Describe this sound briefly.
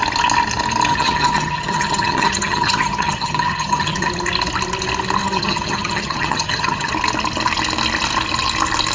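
Water pouring steadily from a glass jug into a glass cold-brew coffee pitcher through its metal filter, the ringing of the filling vessel slowly rising in pitch as the pitcher fills.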